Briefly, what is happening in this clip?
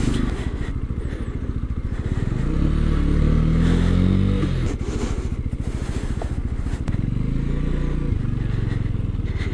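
Small 125cc motorcycle engine running under way.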